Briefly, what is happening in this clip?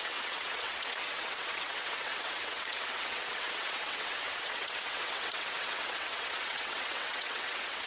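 Rain hitting a car's windshield, heard from inside the moving car.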